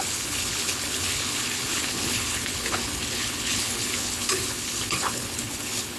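Yakisoba noodles, cabbage and carrot sizzling in an oiled pan as a wooden spatula stirs and turns them, with a few sharp knocks of the spatula against the pan, the loudest about four seconds in.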